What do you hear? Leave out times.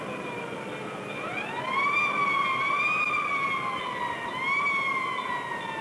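Emergency vehicle siren sounding.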